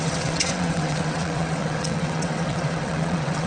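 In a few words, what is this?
deep frying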